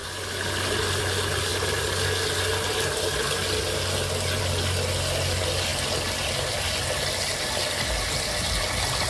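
Water from a garden hose pouring into a plastic bucket: a steady splashing fill, with a low steady hum underneath. It stops near the end.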